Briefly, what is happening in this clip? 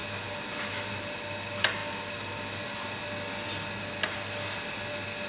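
A steady machine hum, with a few sharp clinks of a metal latte-art etching pen against the porcelain cup.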